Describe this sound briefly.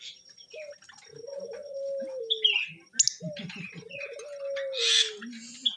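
Lovebirds chirping with short falling notes and letting out harsh screechy bursts.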